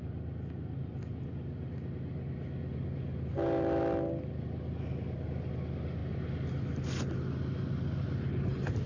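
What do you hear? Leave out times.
BNSF diesel locomotives approaching, their engines giving a steady low rumble that grows louder.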